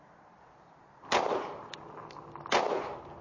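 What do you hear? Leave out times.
Glock 22 pistol firing .357 SIG rounds through a drop-in conversion barrel.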